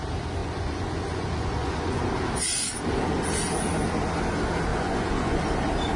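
Class 33 diesel-electric locomotive's Sulzer eight-cylinder engine running with a steady low drone as it moves slowly past close by, growing slightly louder. Two brief high-pitched squeals come about two and a half and three and a half seconds in.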